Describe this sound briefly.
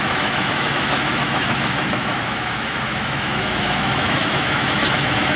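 Diesel dump truck engines running steadily while a truck tips a load of soil.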